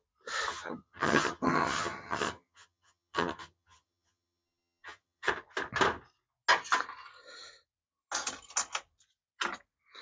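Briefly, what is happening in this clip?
Hand cleaning of a greasy BMW E30 motor-mount heat shield: a shop towel rubbing and wiping over the metal in short, separate strokes, with occasional sharp knocks of the part or a tool against the metal tray.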